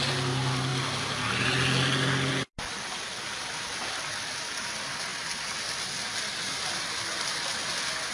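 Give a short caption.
Floodwater rushing and splashing through a street, a steady noisy rush.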